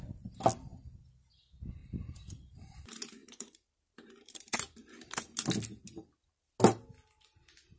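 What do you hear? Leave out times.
Metal clinking and knocking as a homemade steel bearing puller, with the pulled bearing on its jaws, is handled and laid down on a wooden board.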